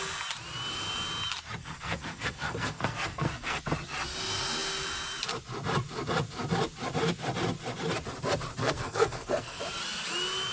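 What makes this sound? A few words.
power drill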